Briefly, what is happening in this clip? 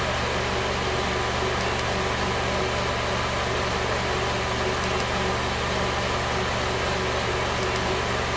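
Car engine idling steadily: a constant low hum with a faint steady whine over it, heard from inside the cabin.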